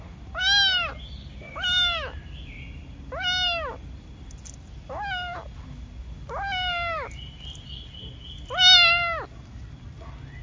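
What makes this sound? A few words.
kitten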